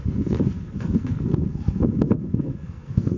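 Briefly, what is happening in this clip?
Boxing gloves landing and shuffling footwork on dry grass during sparring, heard as scattered sharp knocks and slaps at irregular intervals over a steady low rumble.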